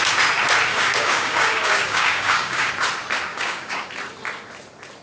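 Applause from a group of people, dense clapping that gradually dies away over about five seconds.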